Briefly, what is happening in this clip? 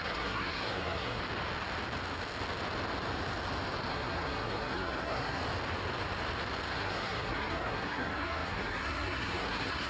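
Space Launch System RS-25 liquid-hydrogen, liquid-oxygen rocket engine running steadily on a static hot-fire test: a continuous, even rushing noise that neither rises nor falls.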